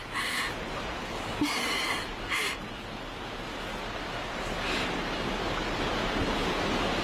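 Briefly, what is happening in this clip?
Sea surf washing steadily, a loud even rush of breaking water.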